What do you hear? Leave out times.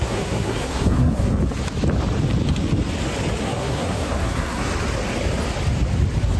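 Sea waves breaking and washing over shoreline rocks, with wind buffeting the microphone in a steady low rumble.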